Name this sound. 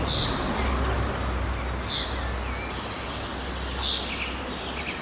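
bird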